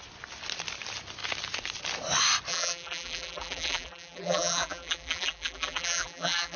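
Ripe jackfruit being pulled apart by hand: irregular bursts of tearing as the flesh and fibres rip. A quick run of sharp clicks comes a little past four and a half seconds in.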